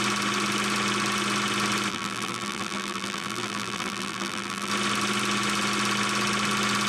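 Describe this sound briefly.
16mm film projector running: a loud, steady mechanical hum of constant pitch.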